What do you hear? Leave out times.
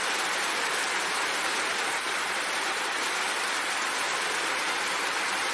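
Heavy rain falling steadily, with water running off a roof edge: an even, unbroken hiss.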